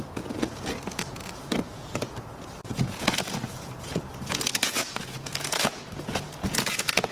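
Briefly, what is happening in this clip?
Packing tape being cut and torn on a cardboard box, with crackling and scraping of the cardboard as its flaps are pulled open.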